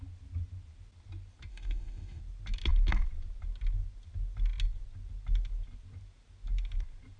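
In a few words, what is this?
tree roots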